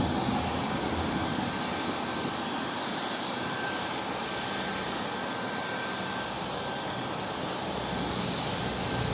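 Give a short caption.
Boeing 737 MAX 8's CFM LEAP-1B turbofan engines running at taxi power, a steady jet rumble with a high whine.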